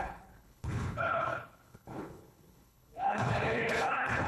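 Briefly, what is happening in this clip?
A basketball bouncing on a hardwood gym floor in repeated short thuds, with players' voices calling out between and over the bounces, in a large echoing hall.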